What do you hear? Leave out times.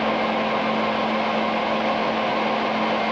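Modern 2080-6 CNC lathe running a facing cycle with its chuck spinning.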